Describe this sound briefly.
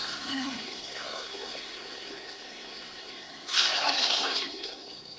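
Glassfuls of water poured into a large aluminium cooking pot holding oil and cumin seeds, in several separate splashing pours.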